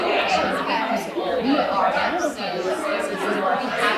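Indistinct talk of several women's voices overlapping, chatter in a large hall.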